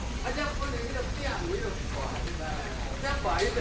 菁桐里, Jingtong St., Pingxi Dist., New Taipei City - Walking in a small alley
Walking in a small alley
Binaural recordings, Sony PCM D50
Pingxi District, New Taipei City, Taiwan, 5 June 2012